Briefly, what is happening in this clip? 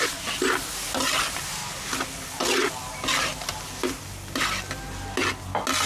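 Metal spatula scraping and tossing rice, river prawns and shredded carrot around a wide metal pan while stir-frying.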